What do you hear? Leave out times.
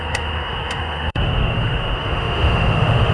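Spring peepers calling in a dense chorus, a steady high peeping.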